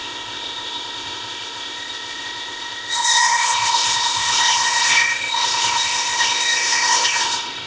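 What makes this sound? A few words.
table saw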